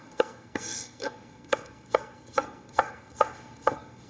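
Chef's knife dicing celery root on a wooden cutting board: a steady run of chops, a little over two a second.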